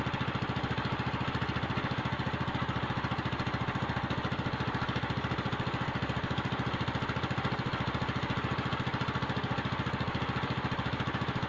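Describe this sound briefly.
Small engine of a motorized outrigger fishing boat running steadily at low speed while crab net is paid out over the side.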